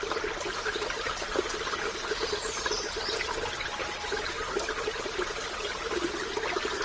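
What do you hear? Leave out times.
Water trickling and running steadily.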